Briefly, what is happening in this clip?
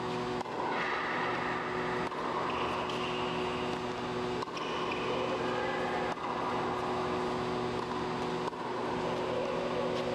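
Tennis rally on an indoor hard court.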